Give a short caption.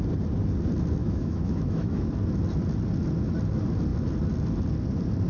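Airliner's engines heard from inside the passenger cabin as a steady low rumble.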